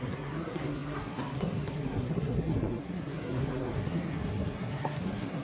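Steady wind noise on the microphone of a camera riding on a moving bicycle, mixed with traffic on a main road.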